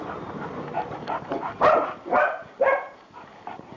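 A dog barks three times in quick succession, about half a second apart, in the middle of the stretch, after a lower, rough steady noise.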